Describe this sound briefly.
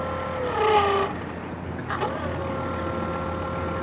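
Whine of a model boat's single electric motor running at low speed.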